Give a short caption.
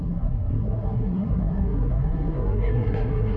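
Toyota FJ Cruiser's 4.0-litre V6, heard from inside the cabin while it drives over sand dunes.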